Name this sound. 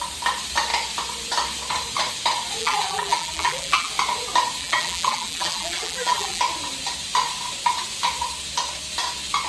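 utensil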